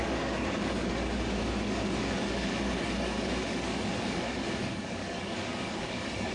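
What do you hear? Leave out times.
Class 57 diesel locomotive passing at the head of a hauled Pendolino.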